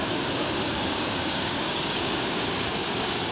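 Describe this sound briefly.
Steady, loud rushing noise of the Antonov An-225 Mriya's six turbofan jet engines as the giant aircraft moves along the runway.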